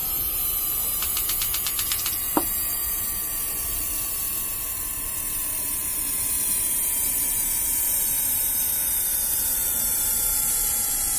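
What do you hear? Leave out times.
Small electric cup turner motor running steadily, a faint hum and a whine that drifts slowly lower, as it rotates a freshly resined tumbler.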